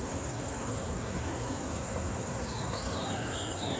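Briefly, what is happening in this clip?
Steady high-pitched insect drone over a background hiss.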